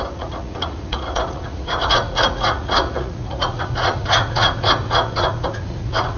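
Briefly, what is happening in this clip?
Steel nuts being spun by hand onto the threaded studs of a bumper mounting bracket.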